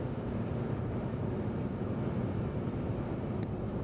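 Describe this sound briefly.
Steady road and tyre noise with engine hum heard from inside a car's cabin at highway speed.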